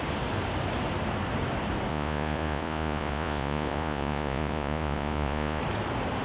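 Steady outdoor city ambience: a continuous low rumble of distant traffic, with no distinct events.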